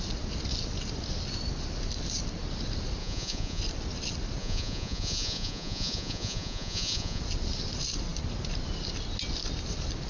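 Black bear grazing close by: irregular soft crackling as it tears and chews grass, over steady low background noise, with one sharp click about nine seconds in.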